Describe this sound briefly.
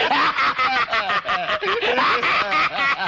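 A man laughing hard in rapid, repeated bursts.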